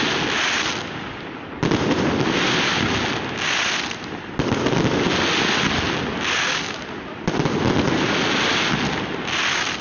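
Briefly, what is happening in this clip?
Aerial fireworks shells bursting close overhead.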